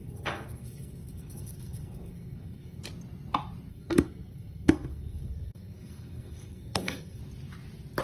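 A utensil knocking against a wok about six times, short sharp knocks spaced out, over a low steady background hum, while cassava leaves are salted and stirred in the pan.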